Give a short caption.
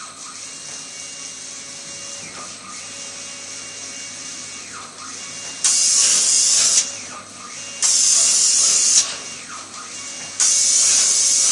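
Automatic flatbed spray finishing machine: its gantry drive whines steadily.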